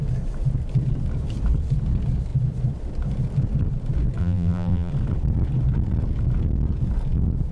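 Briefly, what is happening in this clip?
Steady low rumble of a car driving over rutted, packed snow, heard through a dashcam inside the cabin, with a few faint clicks.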